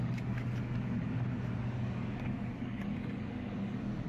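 Steady low drone of a bus engine heard from inside the passenger cabin, with a few light clicks in the first second.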